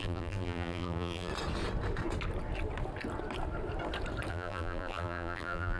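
Close-up eating sounds of a rice and curry meal: chewing with frequent short, sharp smacks and clicks.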